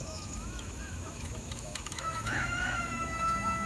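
A rooster crowing once, faint, a long held call that starts about two seconds in. A few short bird chirps come before it.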